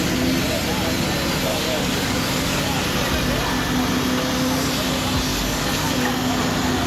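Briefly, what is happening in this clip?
Heavy construction machinery's diesel engine running steadily with a constant drone, under the chatter of many voices.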